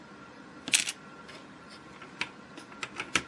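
Plastic Lego pieces clicking and tapping as small plates are handled and pressed onto the model: a few sharp clicks, the loudest about half a second in and a quicker cluster of smaller ones near the end.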